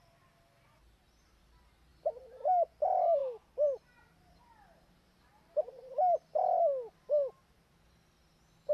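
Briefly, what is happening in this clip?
Spotted dove cooing.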